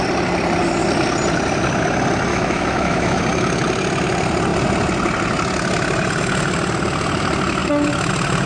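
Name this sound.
diesel locomotive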